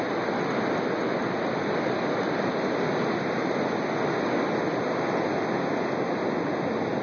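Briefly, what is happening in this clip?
Steady rushing beach noise from surf and wind on a phone microphone.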